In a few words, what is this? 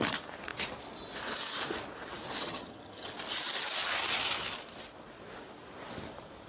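cloth rustling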